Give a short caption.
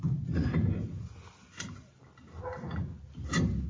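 Irregular knocks and clinks of a steel drum-brake backing plate being handled and fitted onto the axle end, with metal tapping against metal.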